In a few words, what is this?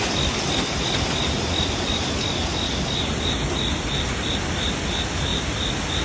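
insect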